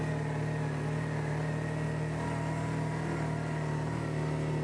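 Kawasaki Teryx 800 side-by-side on snow tracks, its V-twin engine running at a steady, even pitch as it drives through snow.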